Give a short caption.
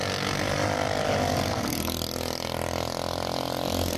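A pack of 390cc single-cylinder four-stroke race karts running flat out on a dirt oval, several engines at once. Their pitch rises and falls over and over as they rev through the turns and pass by.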